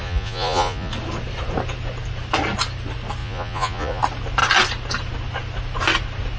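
Close-up eating sounds: chewing and mouth sounds, with a metal spoon and fork clicking and scraping against a black plastic takeout tray as rice and vegetable stew are scooped up, the sharpest click about four and a half seconds in. A steady low hum runs underneath.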